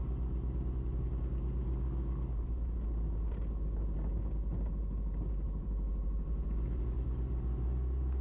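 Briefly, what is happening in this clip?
Piper Twin Comanche's two four-cylinder Lycoming engines running at taxi power, heard from inside the cockpit.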